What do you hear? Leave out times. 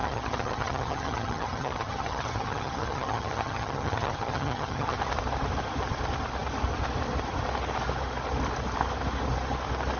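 Steady rush of wind buffeting a handlebar-mounted phone microphone on a moving motorcycle, with a low rumble from the bike underneath.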